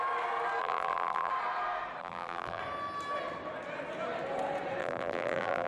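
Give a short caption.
Spectators in a gym talking and calling out, many voices at once, with a basketball bouncing on the hardwood court during free throws.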